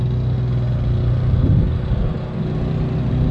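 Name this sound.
drone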